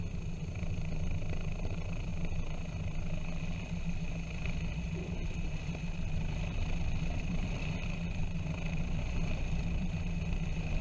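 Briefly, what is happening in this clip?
Piper PA-23 Apache's piston engine running steadily at low power with the propeller turning as the twin rolls along the runway.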